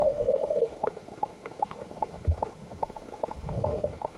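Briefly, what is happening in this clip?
Underwater pond sound picked up by a submerged camera.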